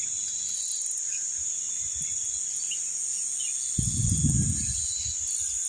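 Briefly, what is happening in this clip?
Steady high-pitched drone of insects.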